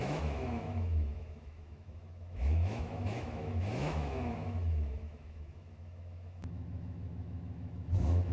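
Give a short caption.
Ford EB Fairmont's engine idling and being revved through its newly fitted 2.5-inch exhaust, heard at the tailpipe.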